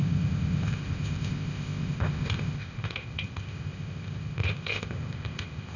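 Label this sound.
handling noise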